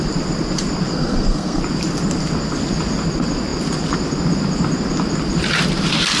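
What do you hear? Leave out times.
Insects giving a steady high-pitched drone, with faint clicks and snaps of twigs.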